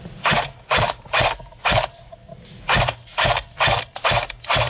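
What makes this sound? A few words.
airsoft gun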